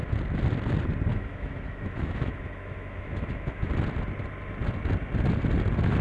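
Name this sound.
motorcycle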